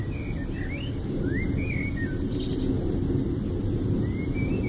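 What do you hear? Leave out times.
Small birds chirping, short notes sliding up and down, scattered through, over a low steady rumble.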